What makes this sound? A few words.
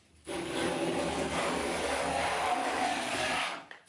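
hand plane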